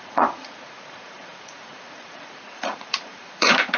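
Scissors and a pack of cards handled on a cutting mat: one sharp knock about half a second in, then a few light clicks, and a short run of sharp clicks near the end as the scissors cut into the pack's wrapping.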